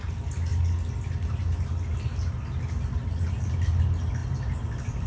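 Aquarium filtration running: water trickling with small drips over a steady low hum.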